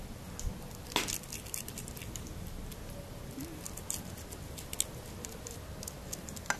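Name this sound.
dough scraper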